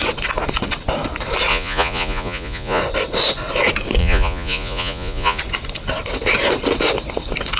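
A man eating from a pot of spicy soup with chopsticks: loud slurps of noodles at the start, then smacking and chewing mouthfuls, with open-mouthed panting in between from the chilli heat.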